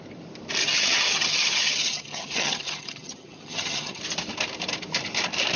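Paper burger wrappers and a paper takeout bag rustling and crinkling: a loud burst of crinkling about a second in, a sharp crackle, then lighter crackling near the end as the bag is lifted.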